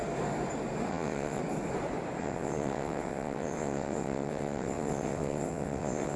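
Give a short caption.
Moscow metro train departing a station platform.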